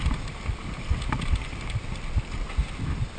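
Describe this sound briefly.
Mountain bike rolling fast over a rough dirt trail of roots and rocks, heard through a handlebar-mounted camera: constant tyre rumble with irregular knocks, thuds and rattles as the bike jolts over the bumps, a few sharper knocks standing out.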